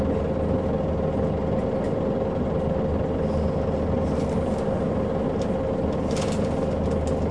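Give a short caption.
Volvo B10BLE single-deck bus standing with its diesel engine idling: a steady low rumble with a steady whine over it, heard from inside the saloon.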